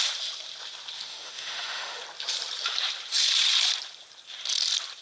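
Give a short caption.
Water sloshing and splashing as elephants drink at the water's edge, coming in three bursts.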